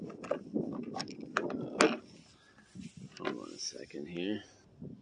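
Flat screwdriver prying up the plastic cover strip of a 2010 Honda Pilot roof rail: plastic scraping with quick clicks and snaps as the cover's clips pop loose, the loudest snap a little under two seconds in.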